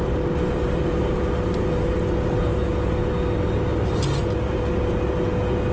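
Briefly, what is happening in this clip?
Sherp amphibious ATV's diesel engine running under load with a steady whine, heard from inside the cab while it pushes through broken river ice.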